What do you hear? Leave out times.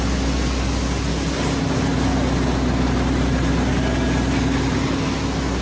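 Pressure washer spraying a semi truck in a wash bay: a steady hiss of water spray over a steady low hum.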